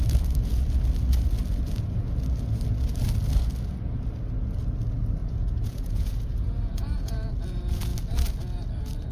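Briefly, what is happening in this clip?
Car being driven, heard from inside the cabin: a steady low rumble of engine and road noise.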